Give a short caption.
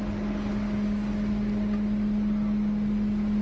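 A large batch of crickets deep-frying in a wok of hot oil.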